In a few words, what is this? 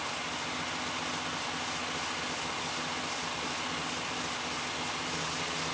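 car engine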